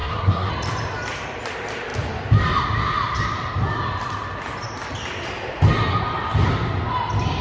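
Basketball bouncing on a gym floor during a game, the thuds echoing in the large hall.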